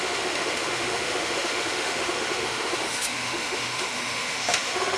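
Stepper motors of a small 3D printer (a half-scale Printrbot Simple) whirring steadily as it prints, with a pulsing low hum as the axes move. The whir shifts past the middle, and there are two light clicks, the second near the end.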